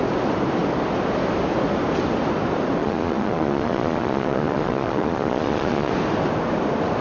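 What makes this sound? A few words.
wind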